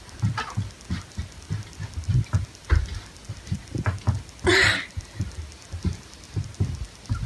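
Swivel office chair being spun round and round, giving a string of soft low knocks and taps a few times a second, with one short, louder rush of noise about four and a half seconds in.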